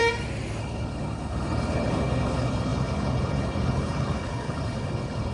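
A telolet bus horn holds its last note briefly at the start, then cuts off, leaving the Mercedes-Benz coach's diesel engine running low as the bus pulls away.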